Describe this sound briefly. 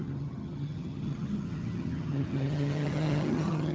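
Race car engines, Porsche 911 flat-sixes and a Trans Am Camaro V8, running at low speed as the cars roll past one after another. The engine note rises and falls with throttle blips and swells as each car nears.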